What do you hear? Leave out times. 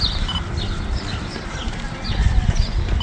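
Outdoor roadside ambience.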